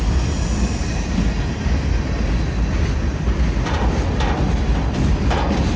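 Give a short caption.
Freight train passing close by: a steady rumble of steel wheels on the rails.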